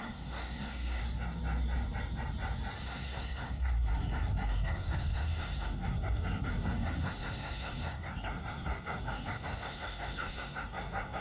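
On-board sound unit of a battery radio-controlled 32mm gauge Ffestiniog 0-4-0 'Prince' model steam locomotive under way: a fast, even chuff beat with a burst of steam hiss about every two seconds, over a low rumble from the running train.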